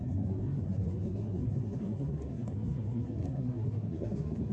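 LHB passenger coach of a moving express train heard from inside: a steady rumble of wheels running on the rails, with repeated knocking from badly flat-spotted wheels.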